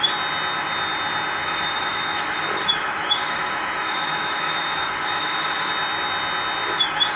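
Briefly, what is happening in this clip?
Hydraulic system of a LESU HMK 490 RC excavator whining steadily as the scrap grapple's hydraulics are worked. Its high tone dips briefly.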